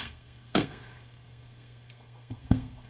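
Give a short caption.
Handling sounds of a soap bar and clear acrylic soap stamp being set down and positioned on a paper towel over a glass cooktop.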